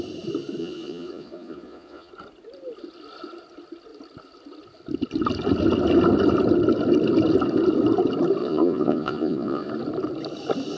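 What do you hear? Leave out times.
Scuba diver's breathing heard underwater.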